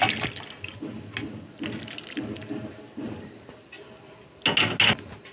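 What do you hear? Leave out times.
Thick fish curry being poured from a metal kadai into a steel bowl and worked out with a metal spatula, a wet pouring and slopping sound.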